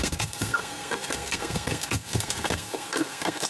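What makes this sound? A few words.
demolition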